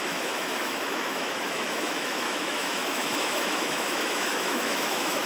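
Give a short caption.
Ocean surf washing over a rocky shoreline: a steady, continuous rush of water with no distinct breaks between waves.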